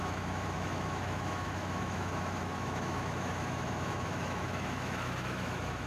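Auto-rickshaw engine running steadily at cruising speed, heard from inside the open-sided cab together with road and wind noise.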